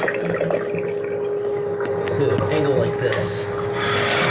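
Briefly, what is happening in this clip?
Water rushing through a miniature clay toilet's concealed siphon jets and swirling down its bowl in two surges.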